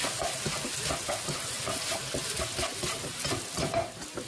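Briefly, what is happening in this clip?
Fried rice sizzling in a nonstick frying pan, with stir-fry sauce just poured in, while a plastic slotted spatula stirs and turns it in many quick scrapes and taps against the pan.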